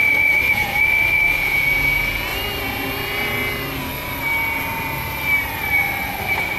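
Hydraulic pump on a 1/14-scale, full-metal, fully hydraulic CAT 330F radio-controlled excavator whining as the boom lifts a loaded bucket and the upper body swings. It is a steady high whine whose pitch shifts a few times, with a lower tone sliding down in the second half.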